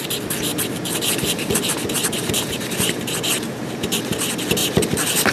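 Handwriting on a paper worksheet: the writing tip scratches steadily across the paper with many small ticks from the strokes as the words "methyl salicylate" are written, and a short sharper click comes near the end.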